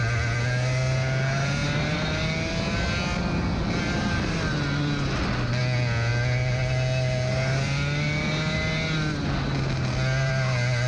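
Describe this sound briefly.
Racing kart engine revving hard on a lap, heard on board: its pitch climbs steadily down each straight and drops sharply when the driver lifts for a corner, several times over.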